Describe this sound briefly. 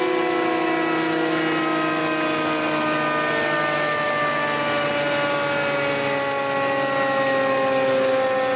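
TOS Svitavy F2T-80 double-sided planer coasting down after being switched off at its stop button: its two cutterheads spin down with a whine of several tones that falls slowly and steadily in pitch.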